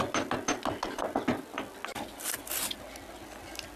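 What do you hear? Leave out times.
Dry clay (multani mitti) being crumbled by hand.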